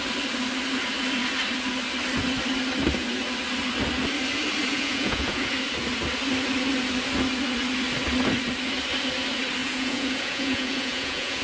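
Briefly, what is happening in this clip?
Homemade vapour blaster in use: a brass nozzle sends a steady hissing jet of compressed air and water-abrasive slurry onto a metal part, over a constant low hum.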